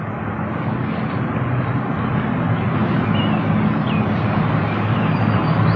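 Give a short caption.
A steady low rumble that slowly grows louder.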